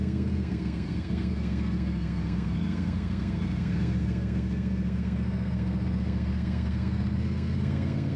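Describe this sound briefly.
2022 Ducati Streetfighter V4S's 1103 cc V4 engine running at low revs while the bike cruises slowly, the engine note shifting in pitch a few times as the revs change.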